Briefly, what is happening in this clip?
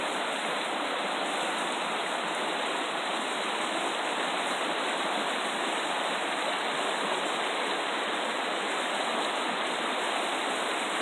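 Shallow rocky stream rushing steadily over stones in a small rapid.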